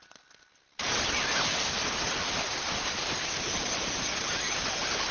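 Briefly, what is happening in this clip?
A few light clicks and knocks as wooden slats are handled.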